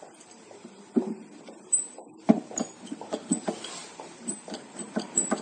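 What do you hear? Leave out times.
Irregular sharp metallic clicks and taps, in clusters, some with a brief high ping, from a hand tool and the slack steel strings as work goes on at the nut of a Fender Stratocaster neck.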